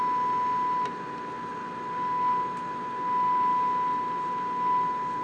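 Steady 1 kHz test tone with hiss from a tube radio's speaker: the signal generator's modulated 455 kHz signal passing through the set during IF alignment. The tone's loudness dips about half a second in and comes back up a couple of seconds later as the alignment is adjusted.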